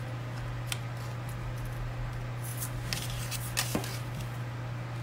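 A few faint clicks and light taps of tweezers picking adhesive glue dots off their backing sheet, over a steady low hum.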